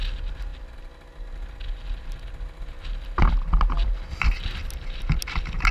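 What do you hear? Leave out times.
Wind rumbling on the microphone of an action camera mounted on a motocross bike. Irregular knocks and rustles come as a hand handles goggles right at the camera.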